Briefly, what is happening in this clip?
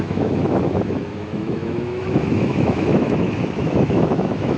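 Tour bus running, with wind buffeting the microphone, heard from the open top deck of the moving bus.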